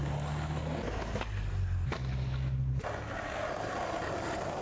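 Skateboard wheels rolling on rough asphalt as a skater approaches, a steady gritty rumble with a few light clicks. A low hum sits under it for the first three seconds and then drops away.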